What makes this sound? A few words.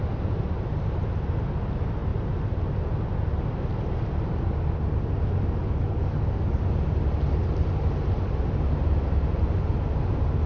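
ship engine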